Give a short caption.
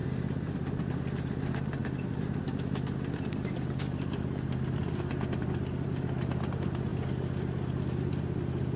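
Small engine of a ride-on miniature railway train running steadily as it travels along the track.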